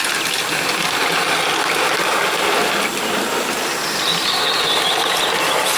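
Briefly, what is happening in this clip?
Piko E69 H0-scale model electric locomotive with rubber-band drive running along the track, a steady whirring rattle with many small clicks.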